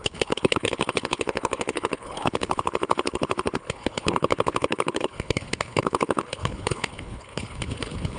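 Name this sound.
paintball marker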